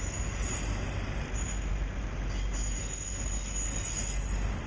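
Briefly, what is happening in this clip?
Intermodal freight train's trailer-on-flatcar cars rolling past: a heavy rumble of steel wheels on rail, with high-pitched wheel squeal that comes and goes several times.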